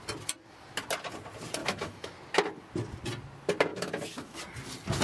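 Irregular knocks and clatter of a socket on an extension and hand tools against the ribbed steel top of a car's gas tank as the tank's mounting screws are worked loose.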